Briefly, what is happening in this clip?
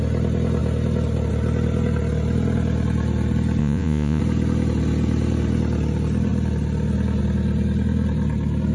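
Suzuki Katana's 999 cc inline-four engine idling steadily at an even pitch.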